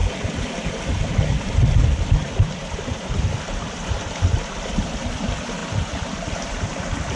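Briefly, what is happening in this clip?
Small mountain stream of ice-melt water trickling and splashing between rocks, a steady rushing noise.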